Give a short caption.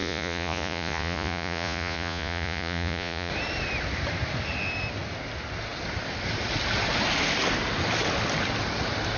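Small waves lapping and washing over a shallow sandy shore, a steady surf wash with a low rumble of wind on the microphone.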